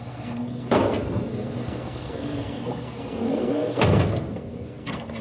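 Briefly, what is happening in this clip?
Log truck's diesel engine running steadily to power its hydraulic knuckleboom loader as the crane swings.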